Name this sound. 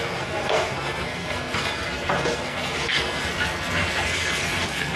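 bath tap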